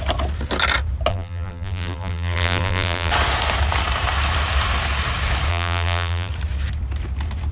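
Food packaging being handled: a few sharp clicks as a plastic lid comes off a yogurt pot. Then granola is poured from a crinkling plastic bag with a dense crackle lasting about three seconds, followed by light scattered taps as blueberries are tipped from a plastic punnet. A low steady rumble sits underneath.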